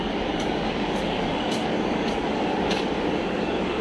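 Footsteps of someone walking on a paved walkway, a little under two steps a second, over a steady rushing background noise.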